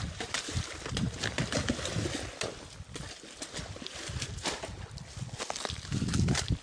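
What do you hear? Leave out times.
A machete chopping a banana plant's stem into pieces.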